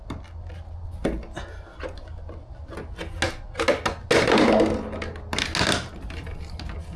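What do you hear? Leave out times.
Objects being handled: scattered light knocks and clicks.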